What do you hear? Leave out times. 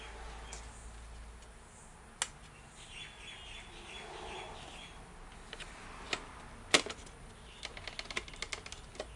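Scattered sharp clicks and taps as the round black bottom cover of a Mac Mini is pressed down and twisted back onto its aluminium case, with a low rumble of hands handling it. A pet bird chirps in short runs a few times in the background.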